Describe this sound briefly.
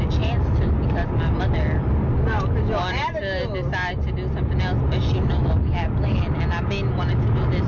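Steady low rumble of a moving car, heard from inside the cabin, under a woman talking.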